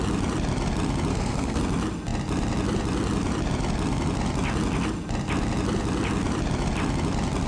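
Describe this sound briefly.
Race car engine sound running and chopped by editing.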